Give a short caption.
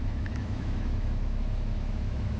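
Steady low drone of the Great Lakes freighter Paul R. Tregurtha's diesel engines as the ship passes close by, with wind on the microphone.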